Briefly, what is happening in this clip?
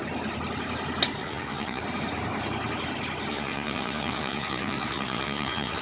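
Diesel engine of a high-reach demolition excavator running steadily as it tears into a building.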